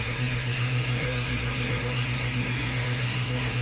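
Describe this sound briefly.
Yamaha 242 jet boat's engines and jet drive running steadily underway: a loud, continuous low drone with a regular throb.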